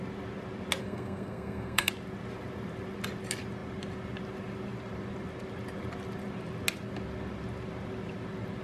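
A metal ladle moving through a pot of soup with whole silky chickens, the liquid sloshing, and several sharp clicks of the ladle against the pot, over a steady low hum.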